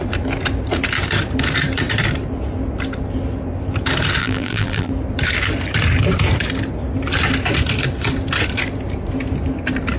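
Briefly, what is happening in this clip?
Plastic toy train parts being handled: scattered clicks, taps and light rattles as the cars are coupled and set on a plastic track, coming in short clusters with pauses between.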